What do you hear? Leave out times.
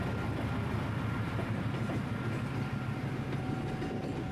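Passenger coaches of a long train rolling past close by, the wheels clattering steadily over the rail joints.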